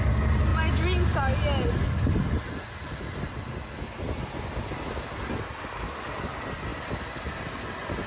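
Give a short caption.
Road and traffic noise heard from a moving vehicle on a city street.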